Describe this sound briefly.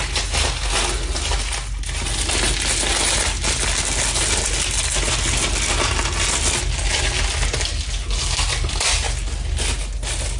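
Thin plastic bag crinkling and rustling as a furry microphone windscreen is worked out of it.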